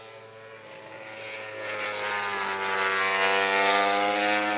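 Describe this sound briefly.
Repsol Honda MotoGP motorcycle's V4 engine running at high revs as the bike goes past.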